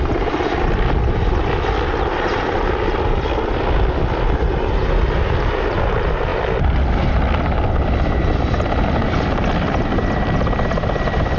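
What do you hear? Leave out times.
Mil Mi-17 helicopter flying low and hovering close by, with steady rotor and twin-turbine engine noise.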